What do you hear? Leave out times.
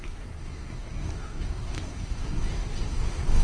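Potato-and-rice batter pakoras frying in hot oil in an aluminium kadai.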